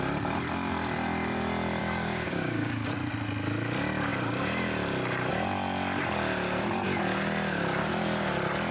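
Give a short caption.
Trail motorcycle engine running as the bike crawls over loose river rocks, its pitch rising and falling with the throttle, with people's voices over it.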